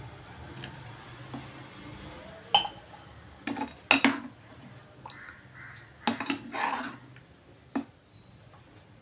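A steel ladle stirring curry in an aluminium pot, clinking and scraping against the pot's sides in a handful of sharp knocks.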